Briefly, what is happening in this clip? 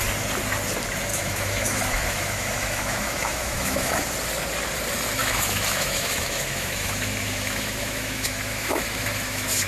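A 4WD ute's engine running steadily at low revs as it crawls up a muddy track, with a few sharp clicks and knocks.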